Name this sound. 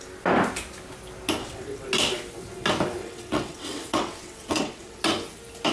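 wooden utensils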